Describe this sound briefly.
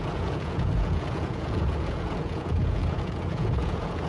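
Heavy rain falling on a car's roof and windshield, heard from inside the closed cabin: a steady hiss with many irregular low thuds of big drops striking.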